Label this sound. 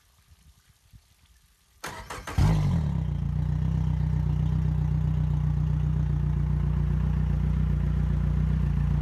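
outboard motor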